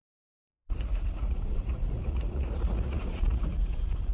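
Silence for about the first second, then a car's running and road noise picked up by a dash cam's microphone: a steady low rumble with faint scattered ticks.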